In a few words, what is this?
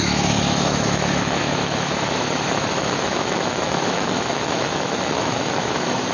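rain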